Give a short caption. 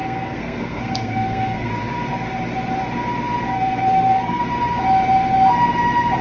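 A two-tone siren alternating between a lower and a higher pitch in a steady hi-lo pattern.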